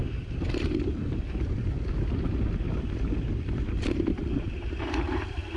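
Mountain bike riding over a dirt trail: a steady low rumble of knobby tyres on dirt and wind on the microphone, with short sharp rattles of the bike about half a second in and twice near the end.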